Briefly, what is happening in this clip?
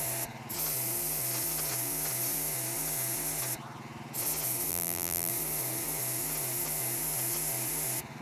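Sandblaster nozzle blasting abrasive onto a steel truck door with a loud hiss.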